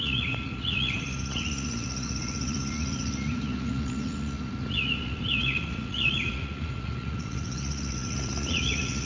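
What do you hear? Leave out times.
Songbirds singing.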